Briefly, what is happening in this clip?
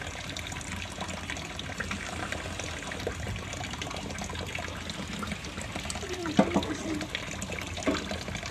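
Tap water running steadily into a stainless steel sink, splashing over a plastic tray as small fish are rinsed and cleaned by hand.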